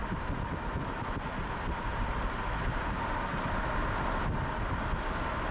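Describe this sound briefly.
Steady road and wind noise of a moving car, heard from inside the car.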